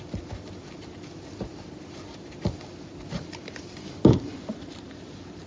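Light taps and handling sounds on a tabletop, with one louder knock about four seconds in as a plastic glue bottle is set down.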